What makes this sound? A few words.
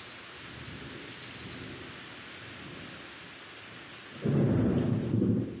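thunderstorm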